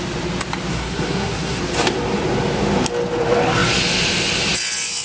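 A 10-inch radial arm saw running steadily; about three and a half seconds in, the blade bites into a small walnut strip and a loud rushing noise of cutting builds up, cutting the waste away back to a preset stop.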